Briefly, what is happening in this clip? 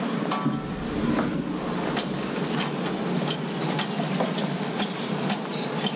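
Forklift engine running steadily while it lowers a sawmill on a pallet onto a trailer.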